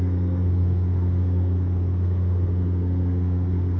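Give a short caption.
Turboprop airliner's engines and propellers droning steadily in flight, heard from inside the cabin.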